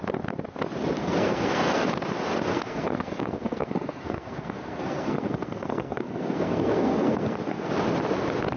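Wind noise from air rushing over the microphone of a camera carried in soaring flight: a rough rush with frequent crackling buffets and no engine, swelling about two seconds in and again around seven seconds.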